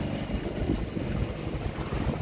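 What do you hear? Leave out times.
Fishing boat's engine running steadily, with wind buffeting the microphone and the wash of the sea.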